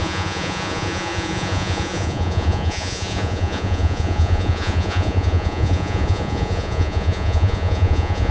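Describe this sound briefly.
Safetran mechanical crossing bells ringing rapidly as a freight train rolls over the crossing.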